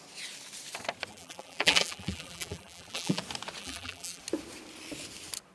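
Scattered irregular footsteps, light knocks and rustles of someone leaving the pulpit, breaking off abruptly near the end.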